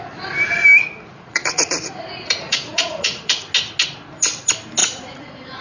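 Indian ringneck parrot giving a short whistled call about a second in, with low talking-like babble. This is followed by a run of sharp clicks, about three to four a second, and another short whistle at the very end.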